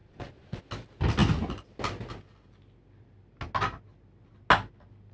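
Handling noise from a TV's One Connect cable being laid out and plugged into the main board: a brief rustle and a series of light clicks and knocks, the sharpest knock near the end.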